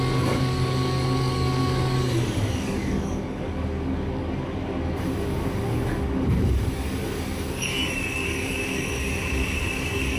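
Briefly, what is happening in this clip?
Chevalier 2040 VMC-L CNC vertical machining center running, with a steady machine hum.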